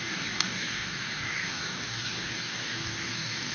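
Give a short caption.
Steady hiss of compressed shop air held on a pneumatic valve actuator.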